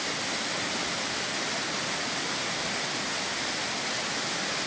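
Large waterfall rushing: a steady, even noise of falling water.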